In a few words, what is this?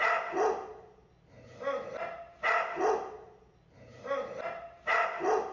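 dog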